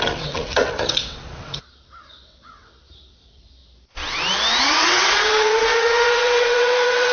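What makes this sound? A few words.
rotary tool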